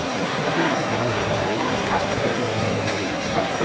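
Steady background din of a large exhibition hall, with distant indistinct voices.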